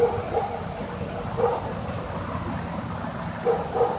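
Crickets chirping steadily, one short high pulsed chirp about every three-quarters of a second. A few louder, lower short sounds come at the start and again near the end.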